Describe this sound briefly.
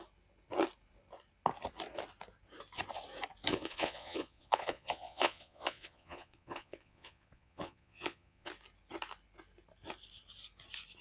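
Ice chunks dusted with matcha powder being bitten and chewed, a quick run of sharp crunches.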